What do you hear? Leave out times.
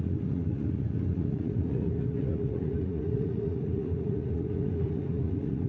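Airliner cabin noise: the steady low rumble of the jet engines and airflow, with a thin steady hum running through it.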